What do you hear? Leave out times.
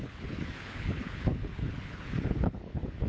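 Strong wind rushing through spruce treetops in gusts that swell and ease, with brief lulls, and wind buffeting the microphone with a low rumble.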